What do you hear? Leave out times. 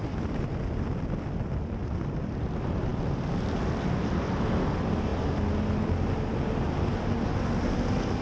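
Stock car engine running hard at racing speed, heard from inside the car, its note rising and falling with the laps.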